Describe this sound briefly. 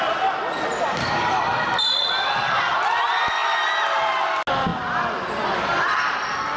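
Basketball dribbled on a hardwood gym floor, with players' shouts and voices echoing in a large sports hall.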